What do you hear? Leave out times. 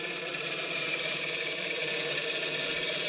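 A quadcopter's electric motors and propellers whine along with a simulated helicopter engine sound that the onboard MrRCSound V4.1 board plays through transducers mounted on a foam block.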